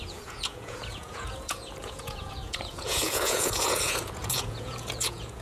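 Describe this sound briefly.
Chickens clucking.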